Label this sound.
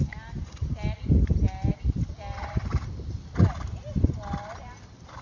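horse hooves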